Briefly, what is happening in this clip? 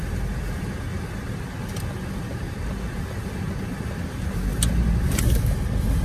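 Car engine and road noise heard from inside the cabin while driving.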